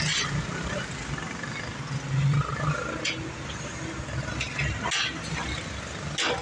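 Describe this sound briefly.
Street traffic: engines of passing vehicles over a steady low engine rumble.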